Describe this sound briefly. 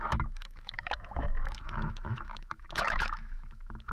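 Water sloshing and splashing around a spearfisher at the surface, heard from underwater, with scattered knocks and bumps against the camera.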